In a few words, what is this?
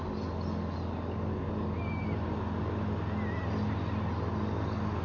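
airplane engine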